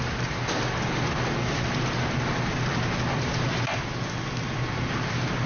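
Steady background hiss with a low hum, and two brief clicks about one second and three and a half seconds in.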